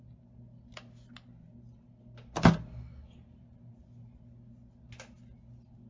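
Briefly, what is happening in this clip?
Light clicks of craft tools and a plastic glue bottle being handled on a cutting mat.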